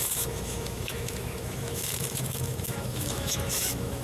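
Metal spoon clicking and scraping against a china soup plate, with a few short soft mouth sounds of eating soup between the clicks.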